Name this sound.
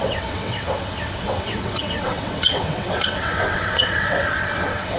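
rooster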